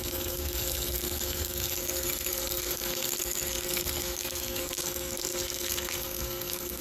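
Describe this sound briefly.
Quesabirria tacos frying in a cast-iron skillet: fat sizzling steadily, with many small crackles and pops.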